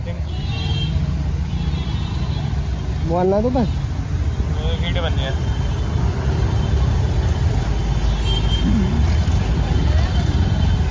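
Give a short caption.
Steady low rumble of slow, jammed street traffic and the riding two-wheeler's engine, crawling through standing water.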